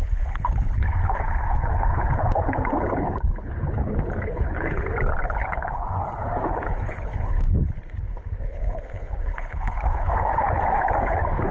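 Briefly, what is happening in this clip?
Shallow surf recorded underwater: a muffled, constant low rumble of moving water.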